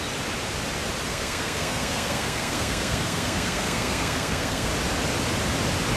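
Steady rushing noise of a tropical cyclone's wind and heavy rain, growing slowly a little louder.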